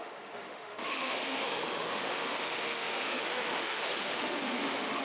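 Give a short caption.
A Wodan Timbur Coaster train rolling along its wooden track, a steady rattling rumble.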